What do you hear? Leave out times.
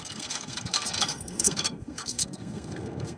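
Propane tanks being disconnected and lifted off a travel trailer's tongue: repeated metal clinks, jingles and scrapes from the tank valves, regulator fittings and hold-down, over a low rumble.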